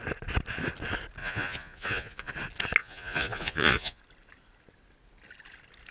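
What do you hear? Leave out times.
Seawater sloshing and splashing around a camera riding at the waterline as swimmers move through the water, with gurgling as the camera dips.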